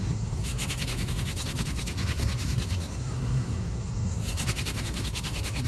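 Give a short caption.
Horseweed hand-drill spindle spinning in the notch of a wooden paint-stir-stick fireboard.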